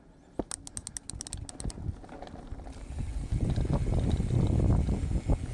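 A Specialized Status 160 mountain bike's rear freehub ticks rapidly, about ten clicks a second, for about a second as the bike coasts. From about two and a half seconds in, tyres rumble over a dirt trail covered in dry leaves, with rattling from the bike and wind on the microphone, growing louder as the bike picks up speed.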